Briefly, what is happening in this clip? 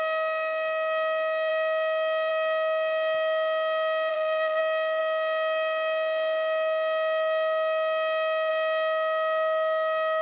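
Federal Signal STH-10B electromechanical outdoor warning siren sounding its steady alert tone.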